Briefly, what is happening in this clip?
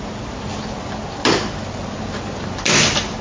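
Hand work on a C8 Corvette's MagRide shock connector and its plastic clip, with a pry tool.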